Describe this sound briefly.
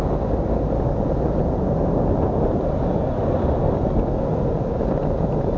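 Steady, dull rumble of wind on a bicycle-mounted camera's microphone while riding, mixed with the traffic noise of a busy city street of buses, trams and taxis.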